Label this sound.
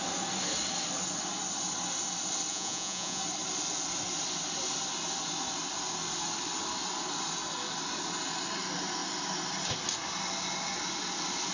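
steam locomotive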